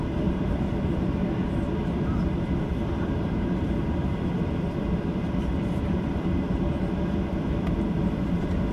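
Steady cabin drone inside a Boeing 737-800 holding on the ground, its CFM56 engines at idle, with a few faint steady tones over a low rumble and no change in level.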